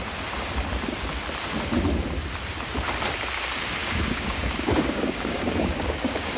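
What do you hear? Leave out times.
Steady heavy rain with rolling rumbles of thunder, broken by a few sharp knocks.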